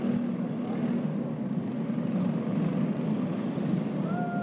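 Clone (Honda GX200-copy) single-cylinder four-stroke kart engines running in a race, a loud, steady engine drone. A brief pitched sound rises and falls near the end.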